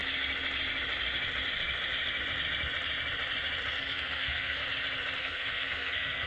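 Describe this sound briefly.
HO-scale model train running along the track: a steady rushing noise with a wavering high squeal.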